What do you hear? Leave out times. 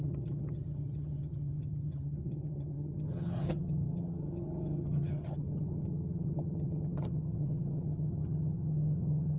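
Ram 1500's 5.7 Hemi V8, with cold air intake and Flowmaster exhaust, accelerating hard, heard inside the cab.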